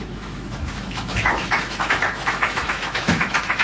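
Scattered applause from a small audience: a quick run of individual claps that starts about a second in.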